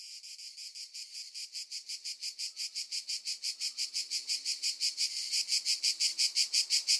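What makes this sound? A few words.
cricket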